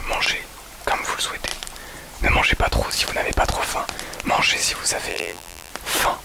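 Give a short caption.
A man whispering in French, close to the microphones.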